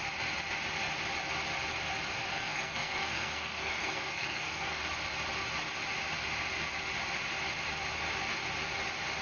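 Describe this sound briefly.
Vertical band sawmill running steadily, its blade sawing lengthwise through a large log fed past it on the carriage.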